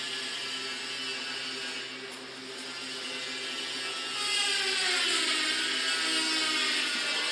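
Double-wire automatic chain link fence machine running: a steady motor hum with mechanical whirring. About halfway through it gets louder and a whine in it drops in pitch, then rises again, and a short knock comes near the end.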